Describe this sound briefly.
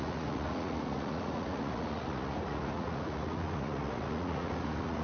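Road traffic passing on a city street: a steady rumble of cars driving by with a low engine hum.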